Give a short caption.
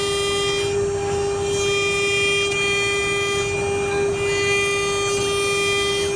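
A CNC wood-carving machine's high-speed spindle runs with a steady high whine while its small cutter shaves a turning wooden figure.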